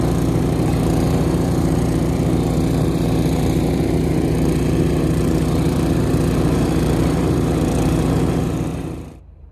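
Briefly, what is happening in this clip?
John Deere TRS24 snowblower's engine running steadily under load as the machine throws snow out of its chute.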